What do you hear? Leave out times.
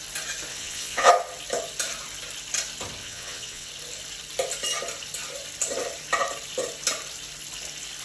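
Steady cooking hiss from a pot of boiling water on a gas stove, with scattered clinks and clatters of a metal spoon and pot as rice is added and stirred.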